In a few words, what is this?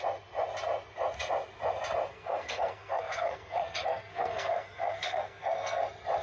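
model locomotive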